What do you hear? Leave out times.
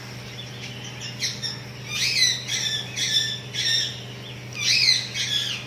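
Parakeets calling.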